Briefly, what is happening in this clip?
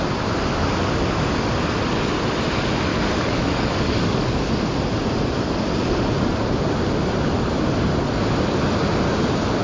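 Ocean surf breaking and washing up a sandy beach: a steady, unbroken wash of waves and foam.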